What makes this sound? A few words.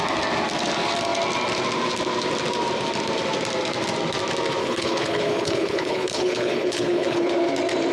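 model train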